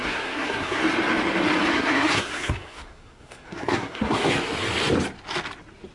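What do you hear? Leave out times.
Packaging being handled during an unboxing.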